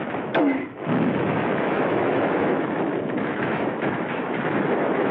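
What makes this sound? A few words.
gunfire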